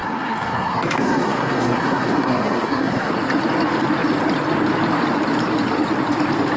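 Gasoline pouring from a gas can into a tractor's fuel tank, a steady trickling and gurgling as the tank takes the fuel. A brief cluster of sharp knocks about a second in.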